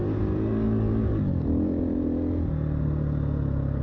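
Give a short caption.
2018 KTM 350 EXC-F's single-cylinder four-stroke engine revving hard while being ridden, its pitch climbing and dropping again and again with throttle and gear changes.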